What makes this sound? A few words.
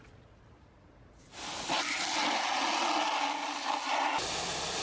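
hose spray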